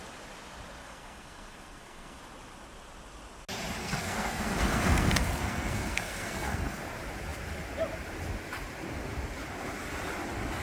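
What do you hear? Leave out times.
Ocean surf washing over rocks and sand, with wind rumbling on the microphone.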